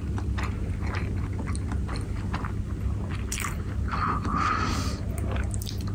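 A person chewing a mouthful of homemade rolled sushi, quietly, with many small mouth clicks and a louder spell of chewing about three to five seconds in.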